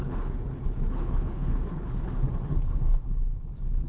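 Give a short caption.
A car's engine and tyres running while driving, heard from inside the cabin: a steady low rumble.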